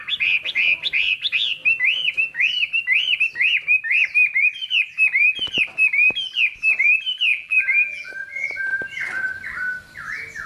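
Chinese hwamei singing: a long run of quick, repeated whistled notes that rise and fall, about three a second, turning to lower, flatter notes near the end.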